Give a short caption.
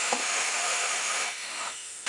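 Handheld power drill with a spade bit boring into a pine board.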